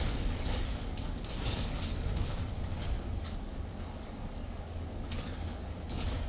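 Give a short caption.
Cabin noise of an Edison Motors Smart 093 electric city bus driving.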